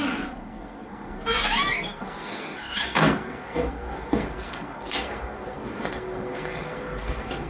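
Door hinge squeaking in a short rising squeal, followed by a few light knocks and clicks.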